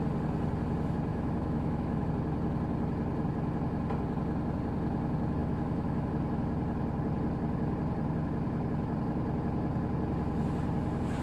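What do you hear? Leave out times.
Cabin sound of a Hino Poncho small city bus (2DG-HX9JLCE): its diesel engine running with a steady, even hum.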